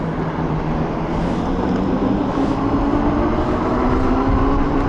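Electric hub motors of a 72-volt fat-tire e-bike whining under power, the pitch rising steadily as the bike gains speed, over wind rumbling on the microphone.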